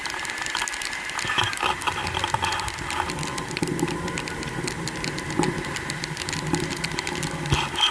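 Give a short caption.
Wind rushing and crackling over an action camera's microphone in a tandem paraglider flight, steady and loud throughout. A faint wavering whistle runs under it for about the first two-thirds.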